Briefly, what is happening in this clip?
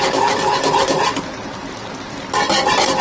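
Wire balloon whisk beating sugar syrup and custard filling flour in a metal saucepan: rapid clicking and scraping of the wires against the pan. The whisking comes in three stretches.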